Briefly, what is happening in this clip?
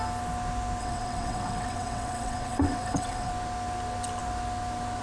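Steady electrical hum with a thin high whine, the background noise of a desktop recording setup.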